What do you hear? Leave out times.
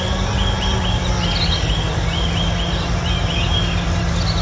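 Outdoor rural background: birds chirping in short repeated calls over a steady low hum that wavers a little in pitch.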